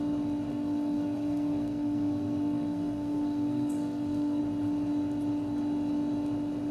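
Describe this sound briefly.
A steady electrical or mechanical hum with one strong low tone and a few fainter higher tones, unchanging throughout, with a couple of faint clicks.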